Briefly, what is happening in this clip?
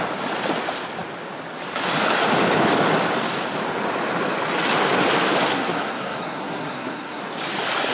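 Ocean surf washing onto a beach.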